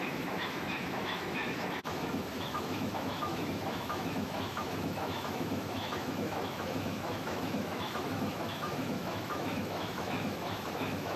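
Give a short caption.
720 hp triple-expansion steam engine of a steam suction barge running steadily. Its moving rods and valve gear make a regular ticking over an even mechanical noise.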